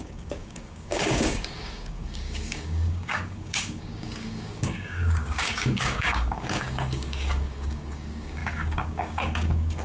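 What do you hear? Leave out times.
Small green plastic tins of 5.5 mm pellets being handled: lids pressed shut and tins set down and stacked, making a long string of irregular clicks and clacks with some rustling.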